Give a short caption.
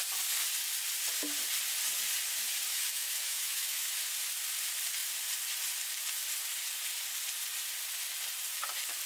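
Cooked rice frying in hot oil in a wok.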